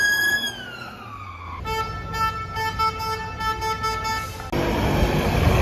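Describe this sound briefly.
Police siren wailing, its pitch sliding down and back up in long sweeps, in several passages cut together.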